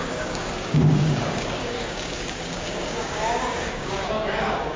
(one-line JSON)
{"title": "Venice, Italy - fish market", "date": "2012-09-17 11:23:00", "description": "busy market activities, people, seagulls", "latitude": "45.44", "longitude": "12.33", "altitude": "1", "timezone": "Europe/Rome"}